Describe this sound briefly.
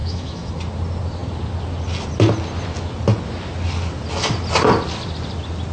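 A steady low hum with a few sharp knocks and rustles.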